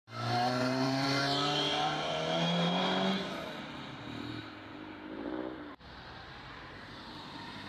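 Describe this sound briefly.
Performance car engines accelerating hard past, one car after another in short cuts.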